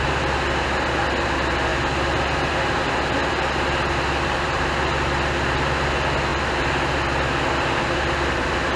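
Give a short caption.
Single-engine propeller airplane in cruise: the piston engine and propeller hold a steady, unbroken drone under a broad rush of airflow noise.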